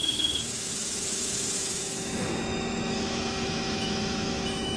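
Haas CNC lathe cutting soft jaws under flood coolant: a steady hiss of coolant spray over the spinning chuck, with a faint machine hum of steady tones beneath it. The highest part of the hiss thins out a little past halfway.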